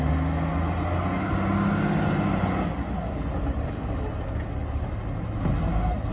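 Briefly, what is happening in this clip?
Garbage truck engine running, revving up and down a couple of times, with a few sharp knocks.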